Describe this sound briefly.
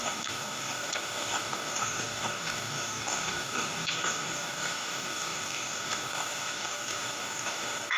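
Close-miked chewing of fried catfish and rice eaten by hand.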